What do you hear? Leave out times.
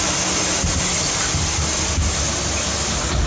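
Shower head spraying water into a shower stall at full flow, from a valve that is either fully on or fully off.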